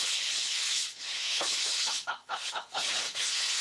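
Compressed air hissing loudly as it feeds the air cylinder of a homemade pneumatic bar stool, pushing the seat up on its post. The hiss dips about a second in, comes in several short spurts a second later, then runs steady again.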